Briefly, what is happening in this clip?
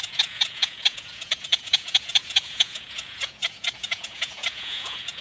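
Cormorant chicks begging in the nest: a continuous high, rasping chatter full of rapid clicks.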